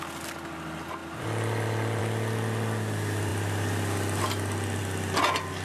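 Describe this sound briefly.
A machine engine running with shifting pitch.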